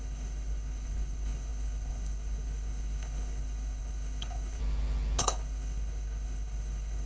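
A few faint keystrokes on a computer keyboard, with one sharper, louder key press about five and a half seconds in, over a steady low hum.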